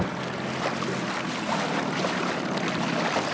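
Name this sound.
outboard motor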